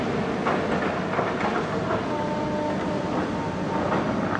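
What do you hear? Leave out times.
Hydraulic excavators working in a cutting: diesel engines running steadily under load, with irregular clanks and knocks of buckets and tracks against rock and spoil.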